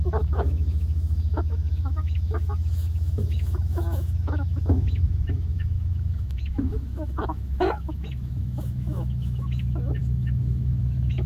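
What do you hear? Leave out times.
A small flock of young laying hens clucking in short, scattered calls as they forage in grass, over a steady low hum.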